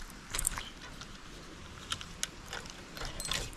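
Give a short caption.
Irregular sharp clicks and knocks from handling a spinning rod and reel close to the microphone, with a faint low rumble underneath.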